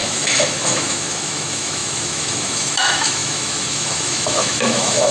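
Minced garlic sizzling steadily in oil in a non-stick frying pan as it is stirred with a spatula, with one sharp tap about two and a half seconds in.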